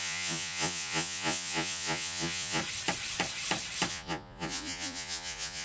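Steel knife blade rubbed back and forth by hand on a sheet of abrasive paper, a regular scrape at about three strokes a second. A short pause about four seconds in, then the strokes come a little quicker.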